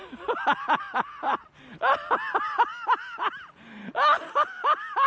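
A person laughing hard in quick, high-pitched bursts of "ha-ha-ha", in three runs with short breaks for breath between them.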